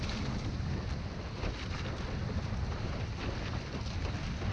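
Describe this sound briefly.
Strong wind buffeting the microphone over rushing water as a windsurf board sails fast through chop.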